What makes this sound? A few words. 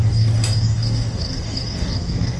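cricket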